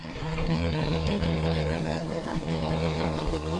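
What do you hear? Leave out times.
May bug (cockchafer) buzzing with its wings in flight.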